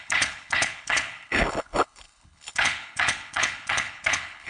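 Pneumatic staple gun firing staples through canvas into a theatre flat's wooden frame. There are four sharp shots at about two and a half a second, a pause of about a second and a half, then five more shots at the same pace.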